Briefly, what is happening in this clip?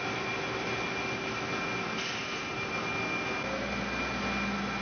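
CNC vertical milling machine running: a steady hiss with thin, high, steady whining tones.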